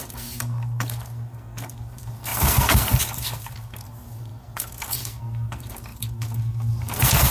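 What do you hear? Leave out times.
1936 Triumph L2/1 250 cc overhead-valve single-cylinder motorcycle engine being kick-started: two brief spins that don't catch.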